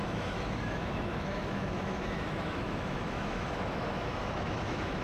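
Steady low rumbling background noise with no distinct events, of the kind heard from traffic or wind at an open-air building front.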